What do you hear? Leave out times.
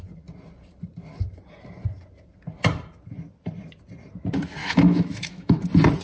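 Hand unscrewing the metal coupling nut of a braided stainless steel toilet supply hose from the fill valve: small clicks and metallic knocks.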